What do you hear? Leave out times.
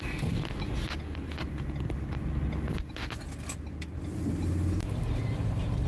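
Steady engine and road rumble inside the cabin of a moving Ford Ranger.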